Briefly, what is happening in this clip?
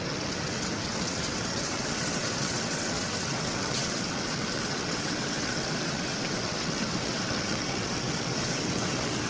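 Steady rushing noise of jet dyeing machines running on a dye-house floor, their pumps circulating the dye liquor, with a faint low mechanical hum beneath.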